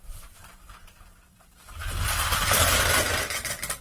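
1:24 scale diecast cars rolling fast across a hardwood floor, their wheels rumbling and rattling for about a second and a half starting about halfway in, after a few faint clicks.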